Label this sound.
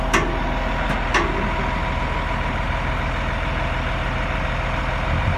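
wheel loader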